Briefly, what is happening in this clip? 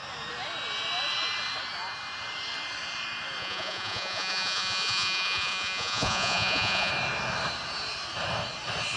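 High, steady jet-turbine whine.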